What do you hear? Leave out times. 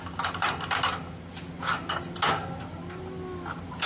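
Light clicks and clatters, several times over.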